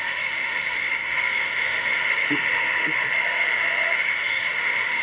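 Receiver static from an RCI-2950 radio's speaker while it is tuned to a weak long-distance signal: a steady hiss with faint tones and traces in it, cutting off suddenly near the end.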